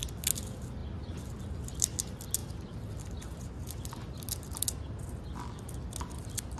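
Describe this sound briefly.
Squirrel gnawing and cracking a peanut shell.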